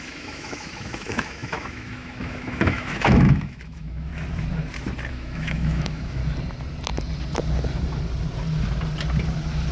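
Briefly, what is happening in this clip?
Suzuki Carry van's engine running steadily.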